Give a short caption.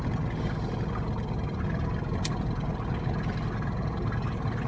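Small boat's outboard motor running steadily, a low even rumble.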